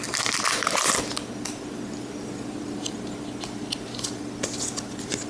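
Pokémon booster pack's foil wrapper crinkling and tearing open for about the first second. After that, only faint rustles and light ticks of the trading cards being handled.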